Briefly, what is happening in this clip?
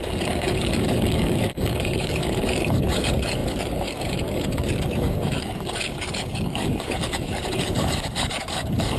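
Montague Paratrooper Pro mountain bike riding over a gravel trail and a bridge deck: steady rumble of tyres and wind on the handlebar-mounted microphone, with dense rattling of the bike and mount.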